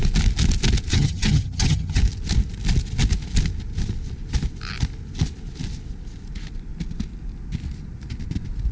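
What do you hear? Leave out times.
Footsteps crunching through snow and dry brush.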